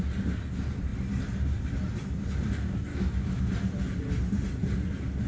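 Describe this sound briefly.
A 2M62 diesel locomotive's two-stroke V12 diesel engine running steadily, a low, even rumble muffled by window glass.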